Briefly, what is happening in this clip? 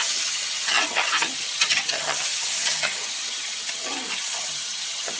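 Meat sizzling steadily in a large aluminium cooking pot, with scattered short clicks.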